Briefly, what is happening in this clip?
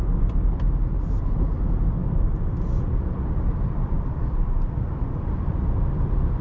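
Steady in-cabin noise of a 2024 Range Rover Evoque with the 2.0-litre four-cylinder petrol engine, cruising at motorway speed: an even low road-and-engine rumble heard from inside the car.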